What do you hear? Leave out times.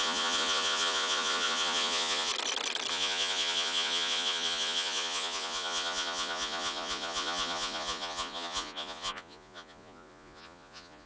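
1902 Singer 48K hand-crank sewing machine running fast.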